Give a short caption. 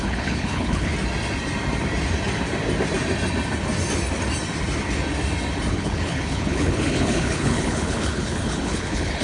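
Union Pacific freight train's cars rolling past close by: a steady rumble of steel wheels on rail, with repeated clicks over the rail joints.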